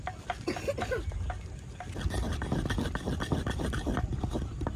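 A spoon stirring and scraping meat and yogurt masala in a cooking pot, with scattered clicks of the spoon against the pot. The scraping gets busier about two seconds in, and there is one sharp knock at about four seconds.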